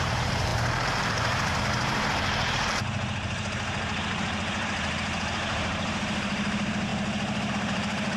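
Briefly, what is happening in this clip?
Road vehicles passing first, a car and a truck with their engines running.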